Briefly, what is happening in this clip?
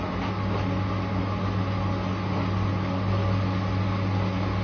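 V-Zug Adora 4 washing machine (early-1970s model 049) running a wash, its motor humming steadily as the drum turns the laundry slowly.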